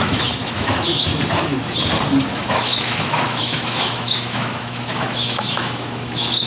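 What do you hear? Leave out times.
A horse cantering on soft indoor-arena dirt: muffled hoofbeats.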